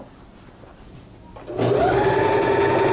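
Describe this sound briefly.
Sewing machine stitching a long straight seam through two layers of fabric.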